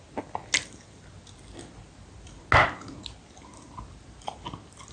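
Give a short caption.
Edible chalk dipped in wet red clay being bitten and chewed close up, with crisp crunches.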